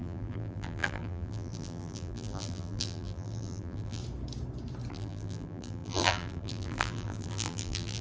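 Bare feet stepping onto and off a plastic smart bathroom scale: scattered faint taps and clicks, with one louder scuff about five and a half seconds in, over a low steady hum.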